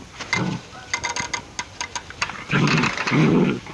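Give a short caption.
Dogs play-fighting: a few light clicks and scuffles.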